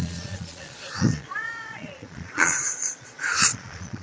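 Gusty wind rumbling on the microphone, with faint, distant, high arcing calls about one and a half seconds in.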